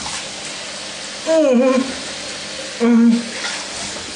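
Tap water running steadily into a bathroom sink, with a man letting out two loud wordless groans over it, the first falling in pitch about one and a half seconds in, the second about three seconds in, as he rinses the burn of a habanero pepper from his tongue.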